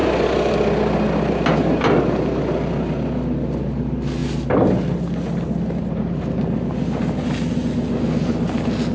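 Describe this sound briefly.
Goldoni tractor engine running steadily.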